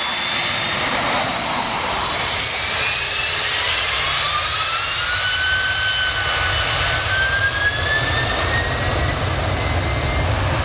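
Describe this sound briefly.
Jet airliner engines running loud and steady.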